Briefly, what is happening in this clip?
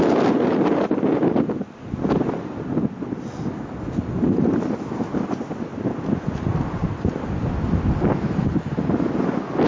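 Wind buffeting the microphone of a camera riding an open chairlift, in uneven gusts that swell and fade.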